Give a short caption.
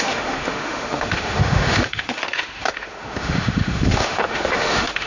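Skateboard wheels rolling on concrete, with several clusters of sharp clacks as the board pops and strikes and lands on a concrete ledge.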